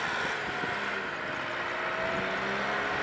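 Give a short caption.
Kubota M6040SU tractor's diesel engine working hard under load while towing a truck stuck in deep mud, its pitch climbing as it builds up to a sustained loud pull.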